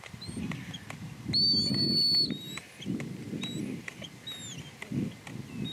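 A dog whistle blown once, about one and a half seconds in, in one steady high note lasting just under a second, as a handler signals a pointing dog out on a retrieve. Short high chirps are scattered through the rest, over a low rumble of wind or rustling.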